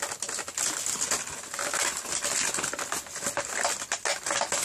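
Cardboard advent calendar box and its packaging being handled: irregular crinkling with quick clicks and taps.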